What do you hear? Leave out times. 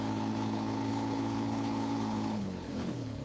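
Quad bike (ATV) engine working hard in four-wheel drive up a steep climb, held at steady high revs.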